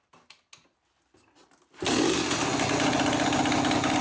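Freshly rebuilt Yamaha YZ250 two-stroke dirt bike engine being kick-started. It catches about halfway through and then runs loud and steady, with its exhaust pipe not fully fitted.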